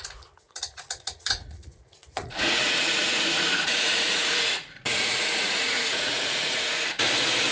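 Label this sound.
electric ratchet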